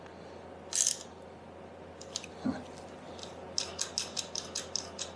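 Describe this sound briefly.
Metal clicking as a long-shafted driver turns the pivot bolt of a Lambretta TV175 handlebar lever.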